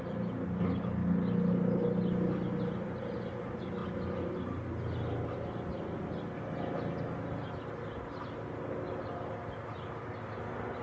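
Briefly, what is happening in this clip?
Outdoor ambience of distant traffic.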